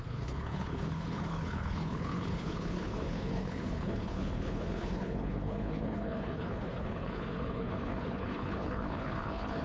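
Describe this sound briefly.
KTM Duke 200 single-cylinder motorcycle engine running under way.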